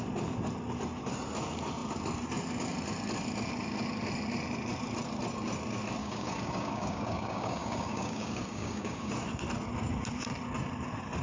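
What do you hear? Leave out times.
Small engine of a Muravey-type three-wheeled cargo scooter idling steadily.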